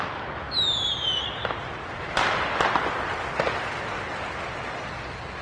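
Fireworks: a sudden burst, a falling whistle about half a second in, then scattered pops and crackling over a fading hiss.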